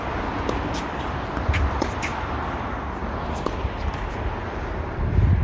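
Tennis balls being struck by a racket and bouncing on the court: about half a dozen scattered sharp pops, the loudest a little over one and a half seconds in, over a steady background hiss with some low rumbling near the end.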